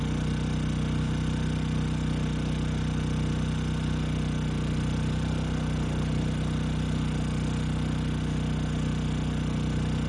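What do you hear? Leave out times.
Honda EU2000i inverter generator's small single-cylinder four-stroke engine running steadily under about a 1500-watt space-heater load, at one even pitch with no change in speed.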